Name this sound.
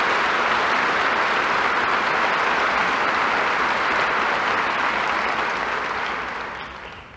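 audience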